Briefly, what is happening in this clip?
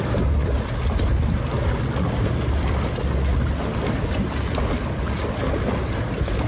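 Water splashing from a swimmer's freestyle arm strokes and kicks, with wind rumbling on the microphone.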